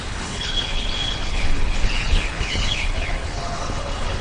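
Outdoor ambience with a steady low rumble, and birds chirping in short falling calls about half a second in, followed by a few brief tonal calls near the end.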